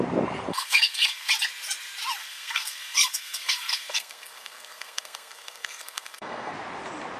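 A run of quick, high-pitched chirps, some sliding in pitch, with a low rumble of wind on the microphone before and after.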